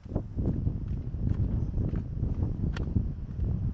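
Footsteps on stone steps, a few sharp scuffs at irregular spacing, over a steady low rumble of wind buffeting the microphone.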